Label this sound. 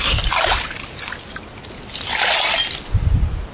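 creek water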